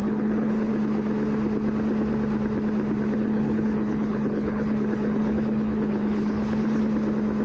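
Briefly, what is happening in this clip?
Cat D5K crawler dozer's diesel engine running steadily while the machine pushes dirt, a constant drone that holds one pitch throughout, heard close to the exhaust stack.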